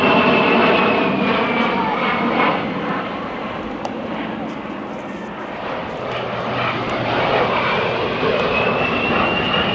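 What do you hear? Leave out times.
Beriev Be-200 amphibian's twin D-436TP turbofans running through a display pass.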